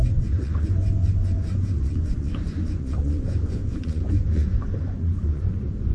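Fishing reel being cranked to retrieve line, a rapid even ticking of about six or seven clicks a second that stops about two-thirds of the way through, over a steady low rumble of wind and water.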